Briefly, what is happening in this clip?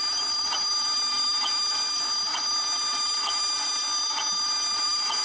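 CNC router spindle with a small end mill cutting a wooden knife-handle scale: a steady high machine whine.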